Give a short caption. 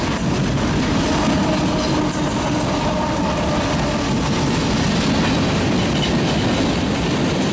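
Diesel freight train passing.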